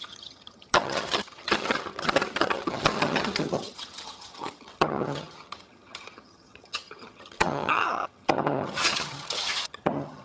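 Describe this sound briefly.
Dry breakfast cereal poured from a bag into a bowl.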